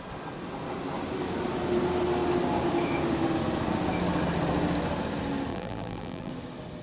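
JR 115-series electric train of seven cars pulling out and running past close by: traction motor hum and wheels on the rails swell to their loudest about two to five seconds in as the cars go by, then fade as it pulls away.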